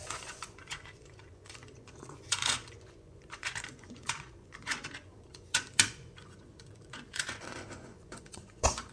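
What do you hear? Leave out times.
Plastic toy fire truck handled by hand: irregular light clicks and taps of its plastic ladder and body.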